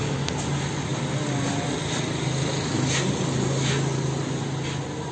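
Steady low mechanical drone with a constant hum, and a few faint clicks.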